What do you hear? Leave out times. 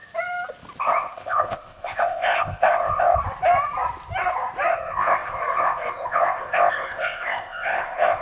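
A pack of beagles baying in chorus.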